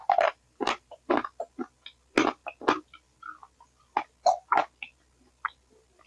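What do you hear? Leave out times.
Close-up mouth sounds of eating a soft, creamy food: wet chewing and smacking in short, sharp, irregular bursts with dead silence between them. The sound is mangled by a failing headphone microphone, which the uploader likens to gurgling.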